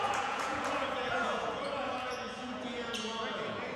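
Echoing gym sound during a basketball game: a basketball bouncing on the court over indistinct chatter from players and spectators.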